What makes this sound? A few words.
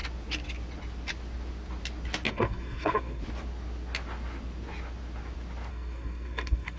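small parts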